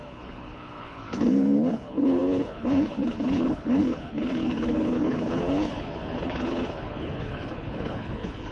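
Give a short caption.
Yamaha YZ250 two-stroke dirt bike engine being ridden along a trail. The throttle is opened and shut in repeated bursts, so the engine note keeps rising in pitch and dropping back.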